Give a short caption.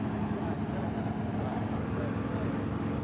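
Two drag-racing muscle car engines held at a steady rpm on the starting line.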